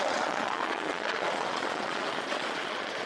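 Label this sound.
outdoor ambience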